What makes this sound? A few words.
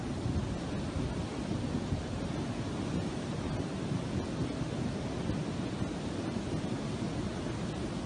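floodwater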